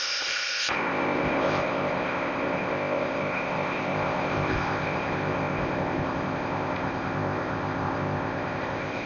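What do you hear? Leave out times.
TIG welding of thin-wall 304 stainless tube turning on a welding positioner: a steady whine with the hiss of the arc.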